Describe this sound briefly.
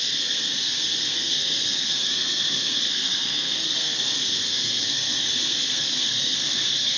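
Steady, high-pitched insect chorus that does not let up.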